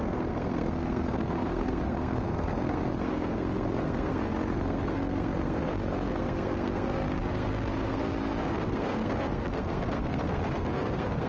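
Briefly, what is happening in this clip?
Honda Tornado single-cylinder four-stroke motorcycle with an aftermarket exhaust, heard on board while riding.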